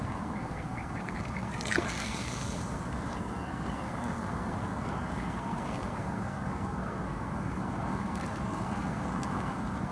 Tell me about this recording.
Swans and noise from harbour in the evening